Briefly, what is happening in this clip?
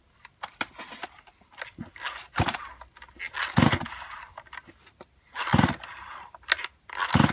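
STIHL MS170 two-stroke chainsaw being pull-started several times, each tug on the recoil starter a short rasping whirr with a thump as the engine turns over, without catching.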